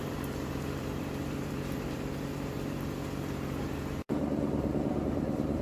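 Diesel engine of a moored wooden Amazon riverboat running steadily at idle, a loud even hum. It drops out for a moment about three and a half seconds in and comes back louder.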